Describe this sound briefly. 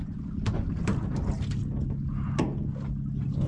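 Boat engine idling with a steady low hum, over which gear knocks and clatters a few times against the aluminium boat.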